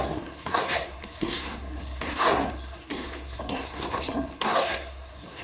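Metal spatula stirring and scraping through thick egg curry gravy in a metal kadai: a series of short scrapes and clinks against the pan, roughly once or twice a second, over a low steady hum.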